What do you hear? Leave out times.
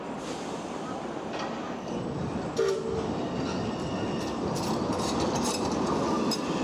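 Manchester Metrolink T68 trams running on street track, their wheels squealing in high, shifting tones on the curves, over a steady hum of city street noise.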